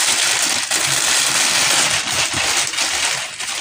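White plastic bag rustling and crinkling as it is handled and tied shut, easing off near the end.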